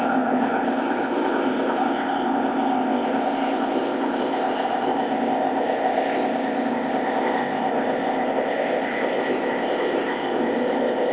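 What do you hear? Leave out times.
Sound module of a 1/14-scale RC Komatsu D65 bulldozer playing a steady diesel engine sound through its speaker while the dozer works.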